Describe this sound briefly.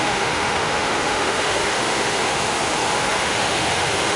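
Wood-Mizer LT50 Wide portable sawmill's engine running steadily.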